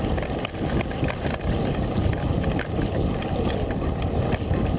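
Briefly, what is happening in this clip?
Mountain bike riding a dry dirt trail, heard from a handlebar-mounted camera: a loud, steady rumble of wind on the microphone and tyres rolling over dirt, with frequent small knocks and rattles from bumps.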